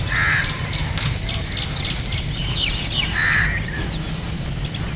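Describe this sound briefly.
Crows cawing.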